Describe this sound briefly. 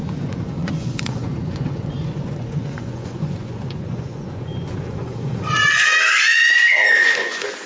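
Steady low engine and road rumble inside a car's cabin as it drives slowly.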